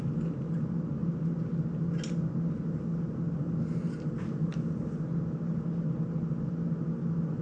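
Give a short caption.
Small scattered clicks and ticks of a cinewhoop FPV drone's frame and prop guards being handled and worked on by hand, over a steady low room hum.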